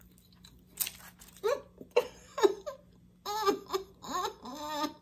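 A woman's wordless vocal sounds of delight: a series of short hummed and giggling bursts from about one and a half seconds in, the kind made while enjoying a mouthful of food.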